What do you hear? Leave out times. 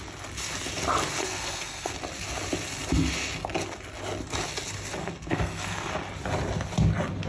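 Hands squeezing and kneading soaked, mushy Palmolive bar soap in a tub of lather.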